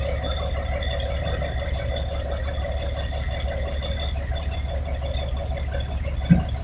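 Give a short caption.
Diesel engine of a Cat 336 hydraulic excavator running steadily as it digs and swings a bucket of rock.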